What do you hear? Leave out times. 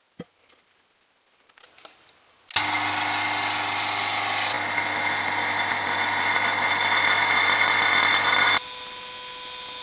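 A few light taps.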